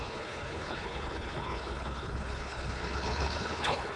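Steady low outdoor rumble, with one sharp click about four seconds in.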